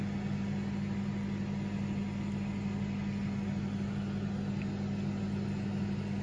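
Air fryer running with a steady, even hum.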